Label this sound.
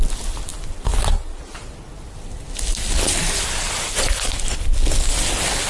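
slime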